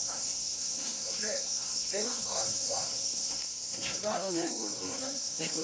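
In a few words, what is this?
insects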